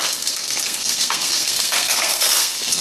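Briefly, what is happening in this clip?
Smoked chicken wings crisping in butter in a hot stainless-steel frying pan: a steady sizzling hiss with scattered sharp pops.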